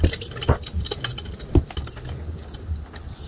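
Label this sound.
power drill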